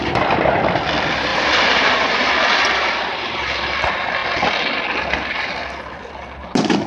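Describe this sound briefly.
Aerial fireworks going off at a distance.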